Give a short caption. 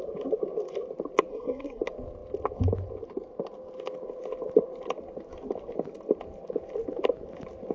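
Muffled underwater sound picked up by a camera in a waterproof housing: a dull, steady rush with scattered faint clicks.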